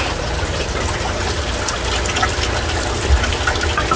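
Water trickling steadily into an aquaponics fish tank from the grow towers, over a low steady hum, with a few faint light knocks.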